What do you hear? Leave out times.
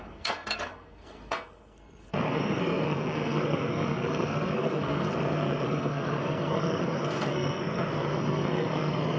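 Handheld gas torch burning with a steady hiss and a low hum while it heats the cylinder head of an air-compressor-turned-Stirling-engine.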